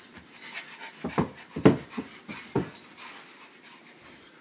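Pug puppies play-fighting: panting, with a quick run of five or six short, loud dog sounds in the middle, the loudest about two seconds in.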